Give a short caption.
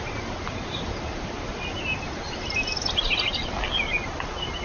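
Outdoor ambience.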